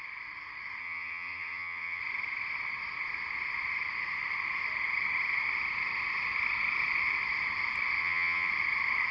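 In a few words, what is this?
cicada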